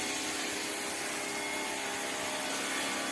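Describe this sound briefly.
A Bosch Aquatak 125 1500-watt pressure washer running steadily, its motor noisy, while the spray gun's water jet hisses onto a car's bodywork.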